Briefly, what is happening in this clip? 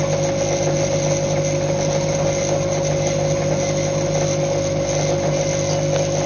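Aquarium air pump running with a steady, unchanging hum, driving the stream of bubbles through the tank.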